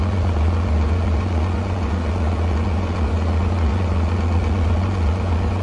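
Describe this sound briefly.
Motor of an early-1980s Artic Breeze OF12 12-inch table fan running at a constant speed: a deep, steady hum with a rush of air from the blades.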